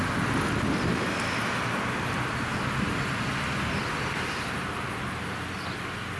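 Freight train's wagons rolling away over the rails, a steady rumble of wheels on track that slowly fades.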